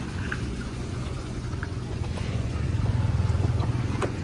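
Car engine running with a low, steady rumble that grows louder about three seconds in; a sharp click near the end.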